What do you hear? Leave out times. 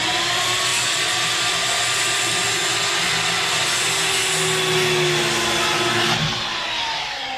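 A sharp knock.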